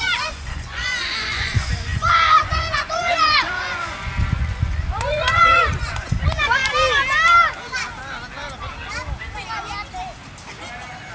Little league game, el complejo deportivo
A game of baseball
Guatemala, 10 July 2010